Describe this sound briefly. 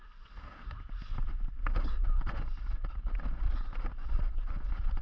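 Rope climb heard from a body-worn camera: a low rumble and rubbing noise on the microphone as the climber hauls up the rope.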